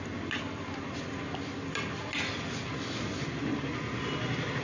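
Metal spoon clinking against a stainless steel bowl while stirring yogurt-marinated chicken: four sharp clinks in the first two and a half seconds, over a steady low background noise.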